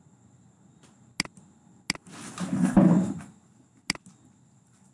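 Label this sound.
computer mouse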